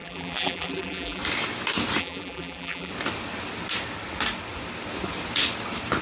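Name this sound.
mold handling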